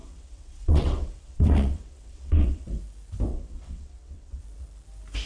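A run of irregular, hollow thuds and knocks, about seven in all, the loudest about two and a half seconds in.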